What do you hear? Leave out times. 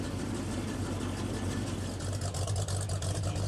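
Engines of show cars driving past one after another.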